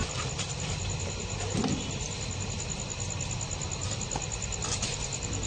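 Two sharp knocks about two seconds apart, over a steady low rumble and a thin, high, evenly pulsing insect chirp.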